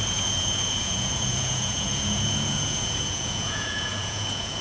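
Steady outdoor ambience: a continuous high-pitched whine at two pitches over a low hum, the hum swelling briefly in the middle.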